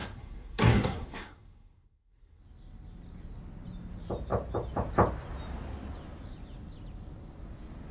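Five quick knocks on a door, growing louder, about four to five seconds in. A brief noise comes about a second in, before a moment of near silence.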